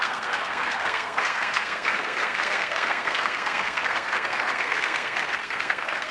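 Comedy-club audience applauding a punchline: steady dense clapping that thins out just before the end.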